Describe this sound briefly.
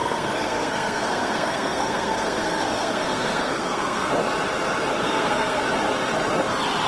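A heating tool runs with a steady rushing hiss, heating a stuck rear oil-galley plug in a small-block Chevy 305 block to expand the metal around it so the plug will come out.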